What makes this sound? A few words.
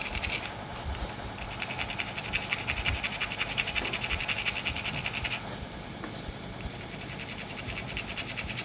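hair pick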